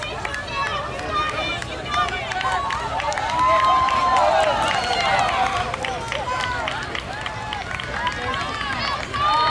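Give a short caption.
Spectators shouting and cheering on cross-country runners, many voices overlapping with no break.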